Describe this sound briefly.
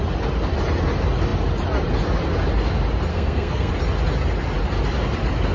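Loud, steady rush of street traffic mixed with wind buffeting the microphone, heaviest in the deep low end, with no distinct single event.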